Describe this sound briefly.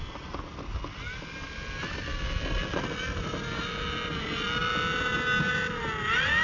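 Electric motor and propeller of an FMS Ranger 1800mm RC plane whining at low throttle as it taxis in. The pitch holds fairly steady.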